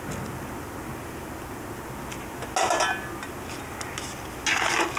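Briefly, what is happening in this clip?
Clinks and clanks of a stainless steel ultrasonic cleaner's lid and tank being handled. The knocks come at irregular moments.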